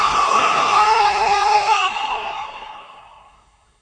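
A man's long drawn-out shout, held on one steady pitch for about two seconds, then fading away.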